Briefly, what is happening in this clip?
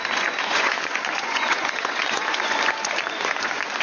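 A large audience applauding: dense, steady clapping from many hands.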